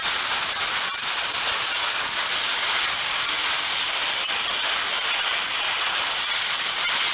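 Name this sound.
torch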